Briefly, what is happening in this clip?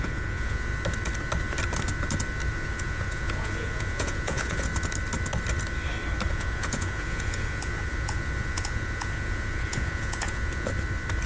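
Computer keyboard typing: faint, irregular keystrokes, with a steady faint electrical whine and hum underneath.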